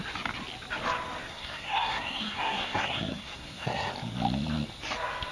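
American Bully dogs playing tug-of-war over a rope toy: scuffling and snuffling with short dog vocalisations, including a few high whines in the middle and a lower growl near the end.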